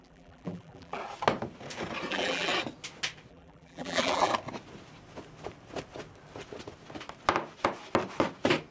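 Metal baking trays handled on a wooden table: clatter and knocks, with two longer scrapes in the first half and a quick run of knocks near the end.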